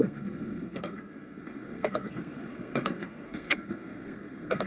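Sharp clicks about once a second, with a quick cluster of several near the end, over a steady low background rumble.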